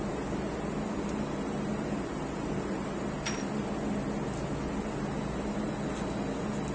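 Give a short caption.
Steady machinery drone with a strong low hum, running at an even level, with a few faint light metallic clicks from fuel-pump parts being handled and fitted by hand.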